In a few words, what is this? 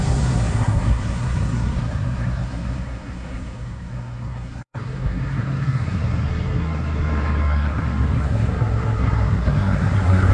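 road traffic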